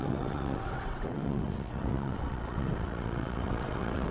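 Jawa motorcycle riding at a steady road speed, its engine running under heavy, steady wind and road noise on the handlebar-mounted microphone.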